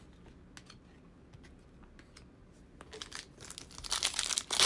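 Foil wrapper of a trading-card pack being torn open and crinkled. It starts about three seconds in and is loudest near the end, after a few light clicks of cards being handled.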